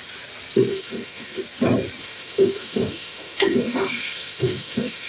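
Wooden spatula stirring and scraping parboiled potato chunks around a non-stick wok in quick repeated strokes, about two or three a second, over a steady sizzle of the oil and masala frying.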